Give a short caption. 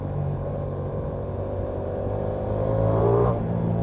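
2023 Ducati Diavel V4's V4 engine and exhaust under way.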